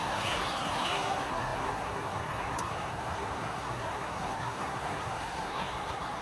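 Rolling noise of a steam-hauled train's coaches running away into the distance, a steady rumble that slowly fades.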